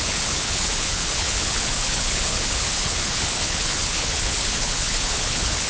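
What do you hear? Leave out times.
Steady white noise: an even, unbroken hiss with no change in level or character.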